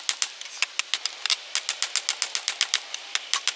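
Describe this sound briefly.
Hand hammer striking a red-hot piece of car leaf spring steel on a steel block anvil, drawing it out into a knife billet.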